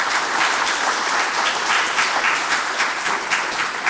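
Audience applauding, starting suddenly and holding steady as a dense patter of many hands clapping.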